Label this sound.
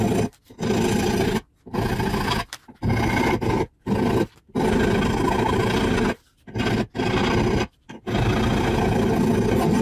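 file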